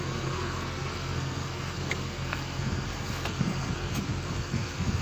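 Fishing boat's engine running steadily, a low even drone, with a few light clicks and knocks from the net and gear being handled.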